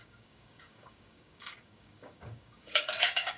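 Ice cubes clinking in a drinking glass as it is drunk from and lowered, with a few faint clicks and then a quick cluster of clinks about two and a half seconds in.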